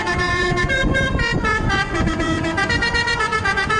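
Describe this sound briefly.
Tractor and truck engines running.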